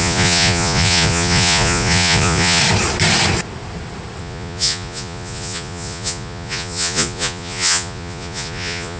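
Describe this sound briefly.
Fine-grit sandpaper on a curved homemade sharpening block scraping back and forth along a tracker knife's steel edge, guided by a sharpening jig to grind a convex edge.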